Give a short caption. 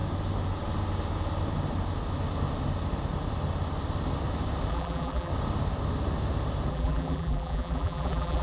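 Light single-engine aircraft's piston engine and propeller running steadily in cruise, heard from inside the cabin, with airflow noise over the airframe.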